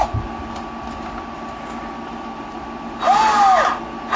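Small cordless drill/driver run in short trigger bursts to drive screws into an RC truck's skid plate. There is a brief burst at the start, a longer one about three seconds in and a short one near the end; each time the motor whine rises and then falls in pitch.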